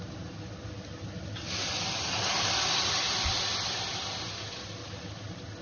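Water poured into a hot stainless-steel wok of frying onions and vegetables, hissing sharply as it hits the hot pan. The hiss starts suddenly about two seconds in, peaks about a second later and dies away over the next two seconds.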